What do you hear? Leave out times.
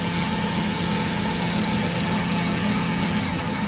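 An engine runs steadily at idle with an even drone.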